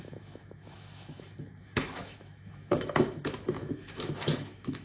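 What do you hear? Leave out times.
Plastic lid being fitted and pressed down onto a glass food-storage container.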